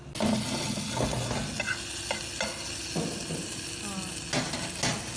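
Egg omelette sizzling in a non-stick frying pan, with a spatula scraping and knocking against the pan several times, the two loudest knocks near the end.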